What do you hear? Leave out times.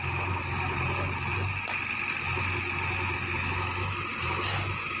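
JCB 3DX backhoe loader's diesel engine running steadily as the backhoe arm works, with a steady drone throughout.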